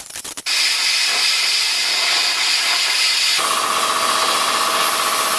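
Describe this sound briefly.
Handheld plasma cutter cutting steel plate: a steady hiss of the arc and air jet, heard in several separate stretches. The two loudest stretches carry a steady high buzz over the hiss.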